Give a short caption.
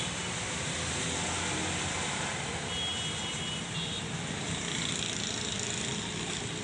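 Busy road traffic, with motorcycles, auto-rickshaws and cars passing in a steady stream of engine and tyre noise.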